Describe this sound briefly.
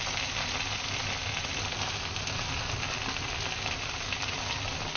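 Potato and eggplant sabzi sizzling in a kadhai on the stove: a steady frying hiss with faint crackles.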